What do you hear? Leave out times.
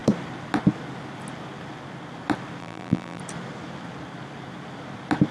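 Computer mouse and keyboard clicks, about a dozen short sharp ones at irregular intervals, some in quick pairs, over quiet room tone.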